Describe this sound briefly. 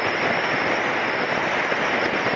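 Steady wind rush buffeting the microphone of a camera on a moving BMW F700GS motorcycle, with the bike's engine and road noise underneath.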